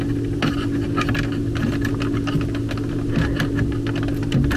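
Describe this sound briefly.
Small irregular clicks and scratches of thermostat wires being handled and worked into the terminal block of a plastic zone control board, over a steady low hum.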